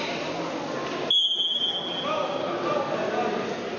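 A single high, steady signal tone a little over a second in, lasting under a second and fading out, marking the start of a wrestling bout. Hall chatter runs underneath.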